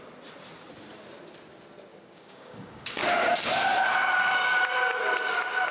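Kendo exchange: about three seconds in, two sharp cracks of bamboo shinai strikes and a foot stamp. They come with a loud, long, drawn-out kiai shout that is held to the end. Before that there is only faint shuffling and tapping on the wooden floor.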